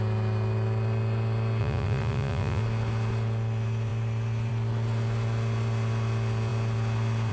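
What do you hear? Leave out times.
Powered parachute trike's engine and propeller running hard through the takeoff roll and climb.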